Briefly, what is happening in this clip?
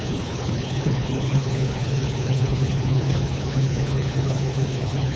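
Steady low machine hum and air-handling noise of a factory floor, with a faint constant tone above the hum.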